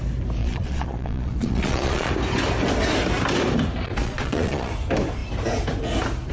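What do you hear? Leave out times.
Iron hand printing press being worked: a run of clunks, knocks and sliding sounds as the paper-covered form is brought under the platen and the bar is pulled to make an impression.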